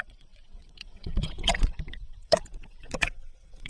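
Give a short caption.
Sea water splashing and sloshing against a waterproof action camera as it dips in and out of the surface while someone swims, with muffled underwater gurgling.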